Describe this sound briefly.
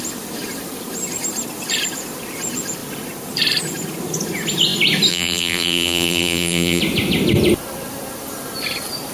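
Common blackbird nestlings begging at the nest with many short, thin, high chirps while being fed, over a faint background hum.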